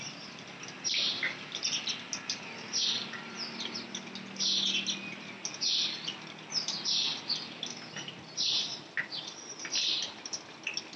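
Swallows chirping: short, high chirps at irregular intervals, a louder one every second or two with fainter ones in between.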